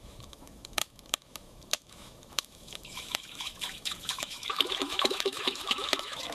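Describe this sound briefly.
Water being poured while making samovar tea, in three spells.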